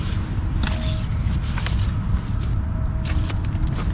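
Rustling and scraping on a tent from someone touching it from outside: irregular clicks and scrapes over a steady low rumble.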